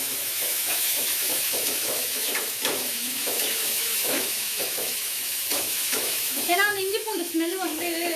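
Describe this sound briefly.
Onion and tomato masala frying in oil in a pan with a steady sizzle, while a spatula stirs it and scrapes against the pan in irregular strokes.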